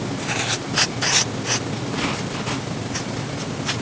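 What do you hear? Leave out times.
Black marker nib scratching across paper in short, quick strokes, faint and close.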